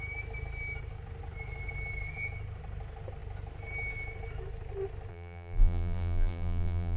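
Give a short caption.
Jeep engine running as it drives over a rough, muddy forest track, a steady low rumble heard from on board, in several clips that cut abruptly from one to the next.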